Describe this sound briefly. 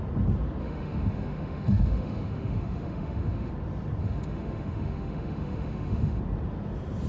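Car interior road noise while driving: a steady low rumble of tyres and engine heard from inside the cabin.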